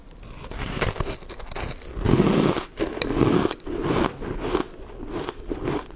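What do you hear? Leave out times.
Close-miked crunching and chewing of refrozen ice chunks coated in matcha powder.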